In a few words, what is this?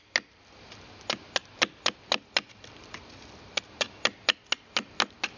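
hatchet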